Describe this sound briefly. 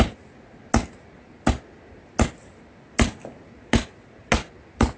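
Small hatchet chopping a green-wood spoon blank held upright on a wooden block, roughing out the spoon's shape.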